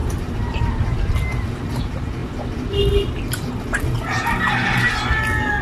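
A rooster crows once: a long call starting about two thirds of the way in and falling in pitch at its end. Short clicks of eating come close to the microphone.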